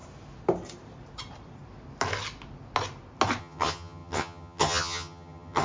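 A spoon scraping and stirring through thick flour batter in a bowl, in short repeated strokes about two a second, after a single knock about half a second in. This is plain flour being mixed into the palmyra-pulp batter.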